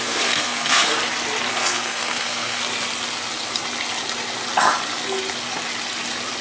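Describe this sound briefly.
Pasta in tomato and pepper sauce sizzling steadily in a skillet as the sauce reduces into the noodles, with a few sharp clicks of metal tongs against the pan.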